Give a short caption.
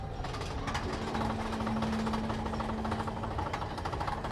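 Cinematic soundtrack build-up.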